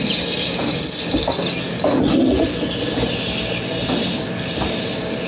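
Recorded swiftlet calls played through a swiftlet house's lure speakers while the sound system is being tested: a loud, dense, high-pitched chirping twitter broken by short gaps. A brief lower handling knock about two seconds in.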